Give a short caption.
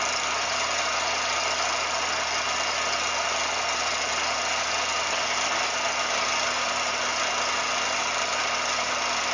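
Steady mechanical whirring and clatter with a constant hum, typical of a 16mm film projector running during the film's transfer.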